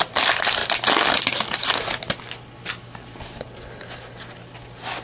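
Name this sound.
card wrapper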